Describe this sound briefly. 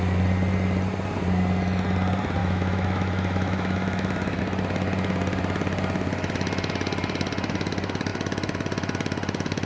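Heavy farm diesel engine running steadily with a rattling knock.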